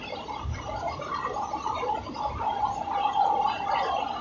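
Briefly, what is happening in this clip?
Mumbai suburban local train running at speed, heard from its open doorway: a steady rumbling running noise with occasional low thuds.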